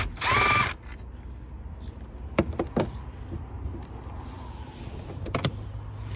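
Cordless power drill/driver running in two short bursts at the start, the second winding up in pitch, followed by a few light clicks and knocks.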